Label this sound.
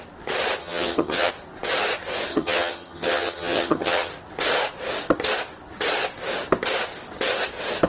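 rice grains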